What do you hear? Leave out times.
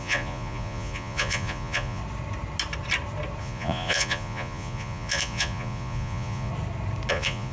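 Ratcheting box-end wrench clicking in short, irregular runs as it is swung back and forth, tightening a mounting bolt on a clutch slave cylinder.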